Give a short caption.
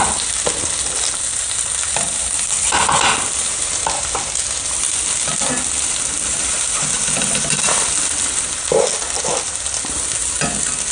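Sausage patties sizzling in a cast-iron skillet on a wood cook stove, with a metal spatula clicking and scraping against the pan as they are moved and turned.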